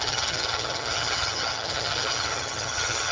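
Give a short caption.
Homemade wood lathe running, its single-phase electric motor humming steadily, while a turning chisel cuts the spinning wooden workpiece and later a flat rasp is held against it. The result is continuous scraping and rasping of wood.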